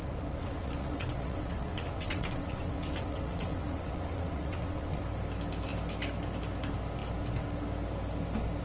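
Computer keyboard keys clicking in scattered, irregular clusters, as in light typing, over a steady low hum.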